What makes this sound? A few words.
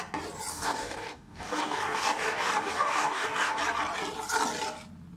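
spoon stirring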